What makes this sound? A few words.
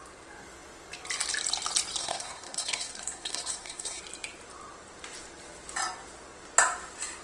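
dripping liquid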